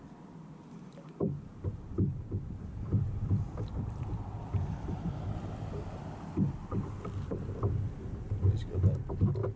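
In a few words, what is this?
kayak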